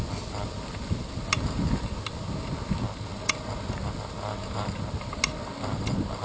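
Wind buffeting the microphone of a handlebar-mounted camera on a moving bicycle, with road rumble from the ride. Sharp clicks come through at even spacing, about every two seconds. The rumble eases in the middle and builds again near the end.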